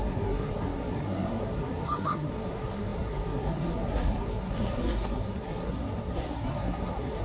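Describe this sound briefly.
Steady engine and road rumble of a 1-ton refrigerated box truck cruising on a highway, heard from inside the cab.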